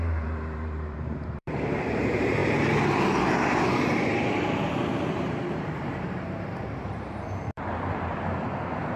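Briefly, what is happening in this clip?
Street traffic heard in several short clips: cars and trucks driving by and pulling away from intersections, with engine hum and tyre noise. The recording cuts off abruptly several times as one clip gives way to the next.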